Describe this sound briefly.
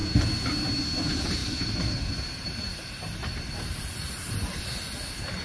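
Steam-hauled train of gondola cars rolling away over the track.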